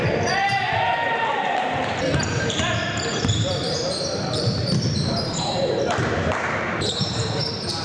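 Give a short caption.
Basketball being dribbled and bouncing on a hardwood gym floor, with players' indistinct shouts echoing in a large gymnasium.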